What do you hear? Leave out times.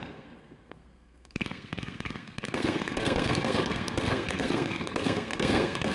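A Brothers Pyrotechnics 'Medalist' 500 g 30-shot cake firing.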